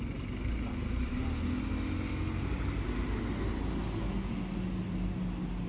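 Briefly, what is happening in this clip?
Diesel engine of an Alexander Dennis Enviro200 single-decker bus running steadily at a stop.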